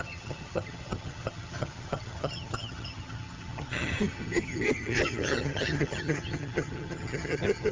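Film soundtrack: many short squeaks and chirps over a low steady drone, growing denser and louder about three and a half seconds in.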